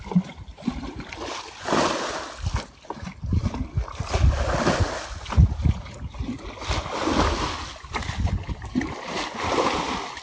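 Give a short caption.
Muddy pond water being bailed out with a plastic bucket.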